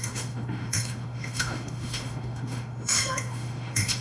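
Chopsticks and forks clicking and scraping against ceramic bowls as noodles are eaten quickly, with a sharper clink about three seconds in.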